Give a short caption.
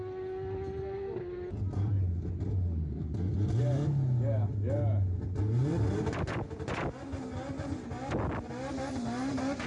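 Sport bike engine idling at a drag strip start line and revved in a few short blips.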